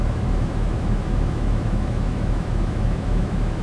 Soundscapes > Indoors
Subject : Indoor ambience of a Barn at night in Gergueil. You can hear the neighbour AC unit. Date YMD : 2025 04 22 near 01:00 Location : Indoor Gergueil France. Hardware : Tascam FR-AV2, Rode NT5 Xy Weather : Processing : Trimmed and Normalized in Audacity.